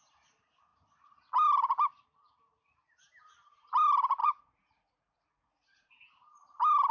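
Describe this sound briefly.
Zebra dove (perkutut) cooing in its rolling 'kerot' call, a call used to set other perkutut singing.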